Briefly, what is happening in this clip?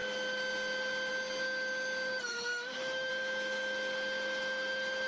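DeWalt benchtop thickness planer running with a steady high whine, its pitch dipping briefly several times as the cutterhead takes load planing boards.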